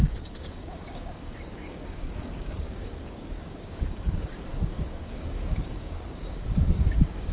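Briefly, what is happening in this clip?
A steady high-pitched insect trill over outdoor ambience.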